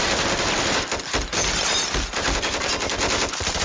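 Sustained rapid gunfire, shots packed closely together without a break, with a few heavier low thuds in the middle.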